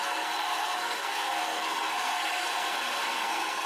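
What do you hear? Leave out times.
Drill press running steadily as its twist bit bores through a metal plate, cutting off curled metal shavings.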